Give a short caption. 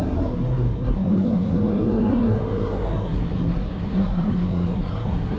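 BMW E46 M3's S54 straight-six, fitted with an Eventuri intake and a Status Gruppe muffler, running at highway speed as heard from inside the cabin, with a steady road rumble underneath. Its engine and intake note rises in pitch a couple of times as the car accelerates.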